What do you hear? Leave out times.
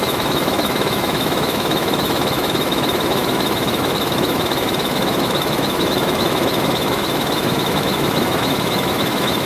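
Steady cabin noise of a Merlin helicopter in flight: a constant rush of rotor and turbine noise with several high, steady whining tones from the engines and gearbox.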